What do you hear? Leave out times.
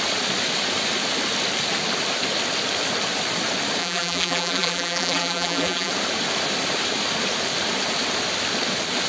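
Basin fountain's rows of water jets spraying and splashing onto the stone basin floor: a steady, loud rushing of water.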